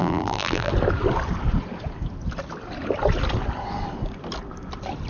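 Canoe paddling: paddle strokes and water moving along the hull, with small knocks and wind buffeting the microphone. A brief low falling tone sounds just after the start.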